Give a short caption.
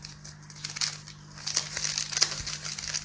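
Small sachets of pH buffer powder crinkling as they are handled.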